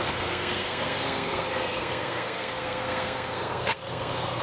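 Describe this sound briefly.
Spray foam rig running steadily while the spray gun applies open-cell foam: a constant machine hum with the hiss of the spray.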